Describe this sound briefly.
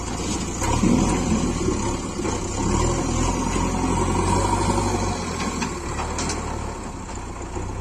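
JCB 3DX backhoe loader's diesel engine running under load, revving up and easing off repeatedly as the machine drives and manoeuvres with a full front bucket.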